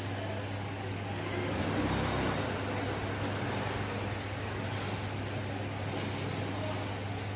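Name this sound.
machine hum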